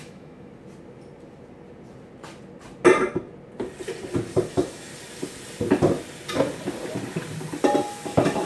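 A big metal cooking pot being handled and loaded with pumpkin chunks: a loud clank about three seconds in, then a run of knocks and clatters. A steady hiss starts just after the clank.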